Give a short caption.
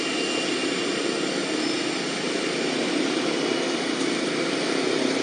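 Steady outdoor background noise.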